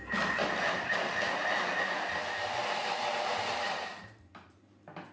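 Thermomix blender-cooker blending soaked dates and hot water into a smooth purée at high speed: a loud, steady whirr with a high whine that starts just after the opening and winds down about three and a half seconds in as the machine is stopped.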